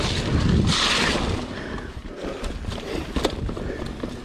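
Mountain bike riding down a wet dirt trail: wind rushing over the camera microphone and tyres rolling on mud, loudest in the first second or so, with sharp clacks and rattles from the bike over bumps.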